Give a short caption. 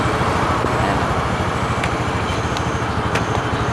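Motor scooter engine idling steadily, with road traffic passing.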